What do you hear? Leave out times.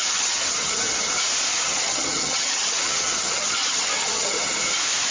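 Steady hiss of steam escaping from a standing New South Wales 30 class steam tank locomotive, number 3016, unbroken and at an even level.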